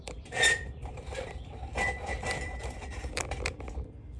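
Metal clinks and knocks, several of them leaving a short ringing tone, as a Chevrolet-style tilt steering column is handled and shifted on the bench. The knocks fade out about a second before the end.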